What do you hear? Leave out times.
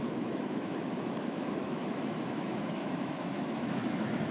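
Large surf breaking and washing up the beach.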